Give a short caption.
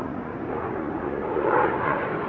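Yakovlev Yak-130 jet trainer's twin turbofan engines as the jet manoeuvres through its display.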